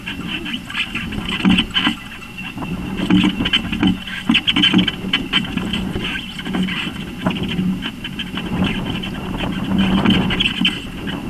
stormy day (force 7-8), contact mic on lifebuoy box
the city, the country & me: june 13, 2013